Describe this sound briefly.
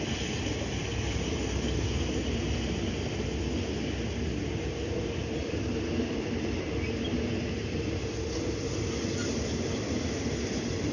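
Thai State Railway passenger coaches of a commuter train rolling past on the track, with the steady running noise of steel wheels on the rails.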